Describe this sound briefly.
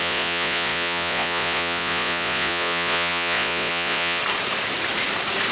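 Monsoon rain falling steadily on a terrace floor.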